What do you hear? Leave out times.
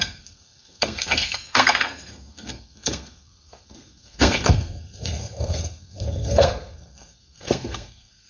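Intermittent clunks, knocks and short scrapes as the Commodore's automatic transmission and wooden boards are shifted about on a concrete floor.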